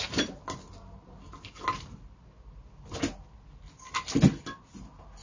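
About half a dozen knocks, scuffs and rustles as a Eurasian eagle-owl shifts about on a carpeted windowsill with a plush toy in its beak, the loudest cluster a little past four seconds in.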